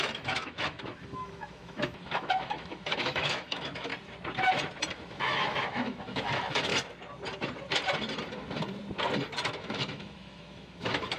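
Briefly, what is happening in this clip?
Hydraulic tracked excavator running, its steel bucket scraping and knocking against broken pavement chunks and mud, with frequent irregular clunks and scrapes over the engine.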